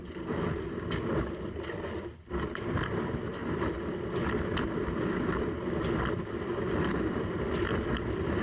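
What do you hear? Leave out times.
Kayak hull pushing through thin skim ice: a continuous crunching, crackling and scraping of breaking ice, with a few brief lulls.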